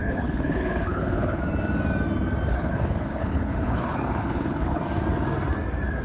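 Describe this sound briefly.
Police car sirens wailing, two rising and falling tones overlapping, over a steady low rumble of traffic.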